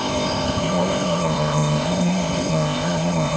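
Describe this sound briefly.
Outdoor unit of a Panasonic R410A split-system air conditioner running, a steady hum made of many fixed tones.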